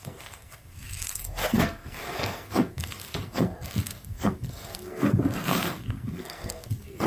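Pink cloud slime mixed with kinetic sand being pressed and squeezed by hand, giving an irregular sizzly crackle of many small pops and tears from about half a second in.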